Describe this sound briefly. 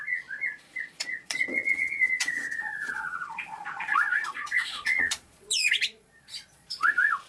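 White-rumped shama (murai batu) singing: a varied run of loud whistled phrases, quick warbles and sharp notes.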